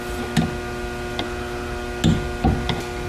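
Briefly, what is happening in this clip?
Torque wrench tightening bolts on an engine's flywheel to 18 foot-pounds.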